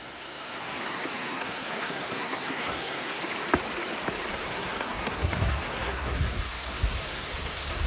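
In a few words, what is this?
stream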